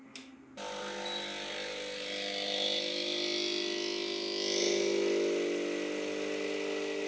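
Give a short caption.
Sage Barista Express's vibratory pump pulling an espresso shot.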